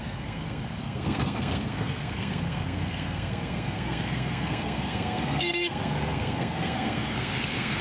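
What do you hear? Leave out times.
Steady engine and road noise heard from inside a moving vehicle's cabin in traffic.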